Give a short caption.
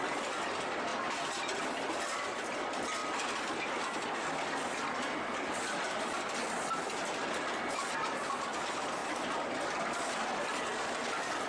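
Steel-ball hot-rolling line running: a loud, continuous dense metallic clatter of machinery, thick with small clanks.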